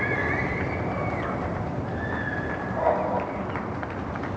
Reuterstrasse: Balcony Recordings of Public Actions - Public Clapping Day 02
Recorded from my balcony on a Sony PCM D100
Deutschland